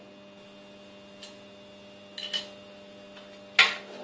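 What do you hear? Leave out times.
Milling machine standing with a steady electrical hum, and a few light clicks as the boring head is handled.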